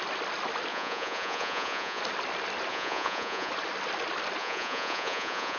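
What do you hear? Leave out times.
A river flowing over stones, a steady, even rush of water.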